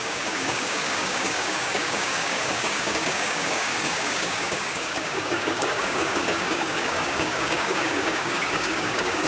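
Rushing water of a shallow rocky stream, white water tumbling over stones in a steady rush that grows a little louder about five seconds in.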